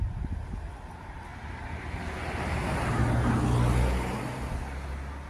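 A car passing on the road, its tyre and engine noise growing to a peak about halfway through and then fading away.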